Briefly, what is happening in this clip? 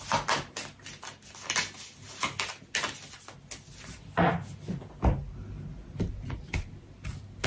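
A deck of oracle cards being shuffled by hand: a long run of quick papery clicks and slides, with a few sharper knocks.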